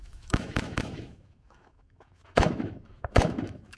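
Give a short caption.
AR-platform carbine firing seven shots in three groups.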